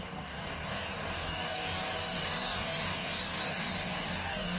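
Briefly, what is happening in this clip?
Diesel farm tractor engines running steadily.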